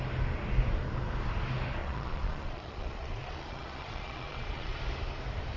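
A New Holland CX8070 combine harvester cutting wheat, with a New Holland tractor running alongside, makes a steady engine drone under a noisy rush of machinery. It gets a little quieter about halfway through.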